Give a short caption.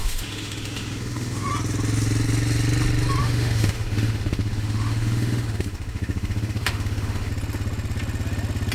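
ATV engine running steadily at idle.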